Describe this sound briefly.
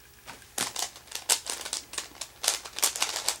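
A Meffert's 4x4 puzzle cube being turned rapidly by hand: its plastic layers click and clack in quick runs of turns.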